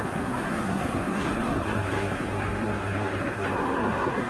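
Steady drone of commercial kitchen machinery running, with a constant low hum underneath.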